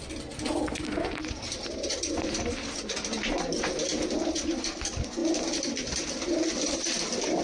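A flock of white domestic pigeons cooing in a small loft room, several birds overlapping in a low, continuous, wavering murmur that grows louder near the end, with scattered sharp clicks from birds shifting on the perches.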